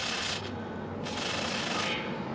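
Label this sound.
spray can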